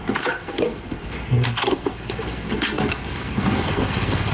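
Cardboard laptop box being handled and its flaps folded open: a run of sharp scrapes, taps and crinkles. A low hum builds underneath in the last second or so.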